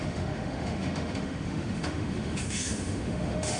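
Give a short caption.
Freight cars of a passing train rolling over a curve: a steady rumble of steel wheels on rail, with high-pitched flange squeal rising and fading on and off.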